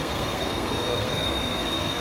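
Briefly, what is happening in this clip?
A motor with rushing air.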